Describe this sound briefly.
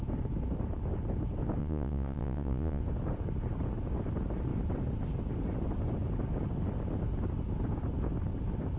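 Steady, loud rush of rain falling, with a faint steady whine beneath it.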